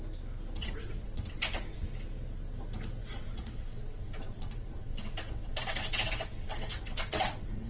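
Irregular light clicks and taps, with one sharper, louder click about three-quarters of the way through and a smaller one near the end, over a low steady hum.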